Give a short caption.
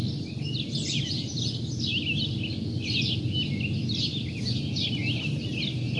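Birds chirping steadily in rapid short chirps, over a constant low hum of background noise.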